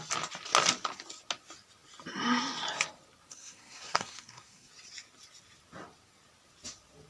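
Sheets of handwritten notebook paper being lifted and turned, rustling, with a longer rustle as a page slides away a little over one and a half seconds in and a few light clicks afterwards.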